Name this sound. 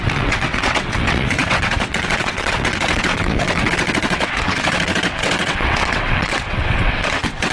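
gunfire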